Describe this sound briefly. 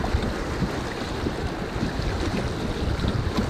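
Whitewater rapids rushing and splashing around a kayak, with wind buffeting the microphone.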